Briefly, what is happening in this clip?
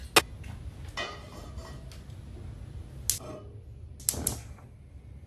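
Cookware handling on a kitchen counter and gas stove: a few sharp knocks and clanks.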